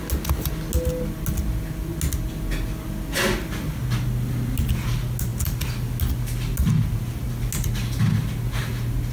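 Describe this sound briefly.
Computer keyboard keys being typed in short runs of clicks, entering G-code commands.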